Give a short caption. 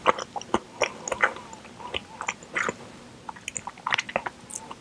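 Mango mochi ice cream being chewed close to the microphone.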